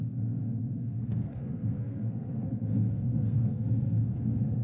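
Wind buffeting an outdoor microphone: a steady, loud low rumble.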